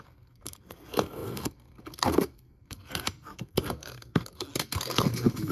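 Corrugated cardboard shipping case being torn open by hand: packing tape ripping and cardboard flaps scraping and rustling in a string of short rasps.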